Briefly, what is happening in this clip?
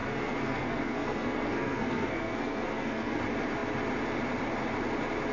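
John Deere 9410R tractor heard from inside its cab while driving: a steady, loud drone of engine and running gear with several held tones.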